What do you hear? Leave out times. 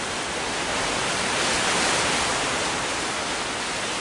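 Tornado wind.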